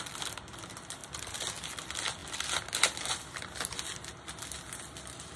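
Small plastic bags of diamond painting drills crinkling and rustling as they are picked up and handled, with irregular clicks and a few sharper crinkles.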